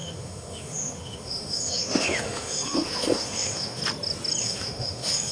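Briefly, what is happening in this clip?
Forest insect chorus.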